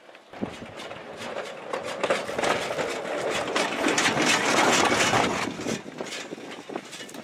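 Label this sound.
rail wheels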